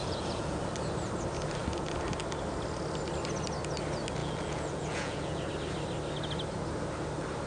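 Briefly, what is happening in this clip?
Steady low drone, with short, very fast high-pitched bird trills that come a few times.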